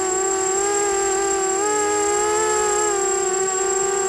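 Brushless motors and propellers of a 250-size FPV racing quadcopter, recorded up close by its onboard camera, whining in a cluster of close pitches that waver up and down with the throttle. A thin steady high tone sits above the motor whine.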